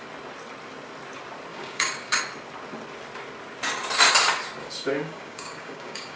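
Utensils clinking against a ceramic bowl and a stainless-steel hot pot: two light clinks about one and a half seconds in, a louder clatter lasting most of a second about three and a half seconds in as broth is ladled from the pot, then a few light taps of a spoon in the bowl.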